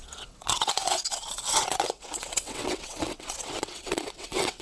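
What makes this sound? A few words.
ice chewing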